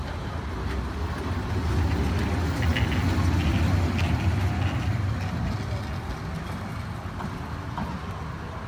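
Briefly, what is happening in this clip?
Historic electric tram car passing close by on its rails.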